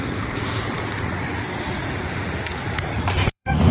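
Steady outdoor street background picked up by a phone's microphone: a low hum with even hiss, a few faint handling clicks near the end, then the sound drops out for a moment.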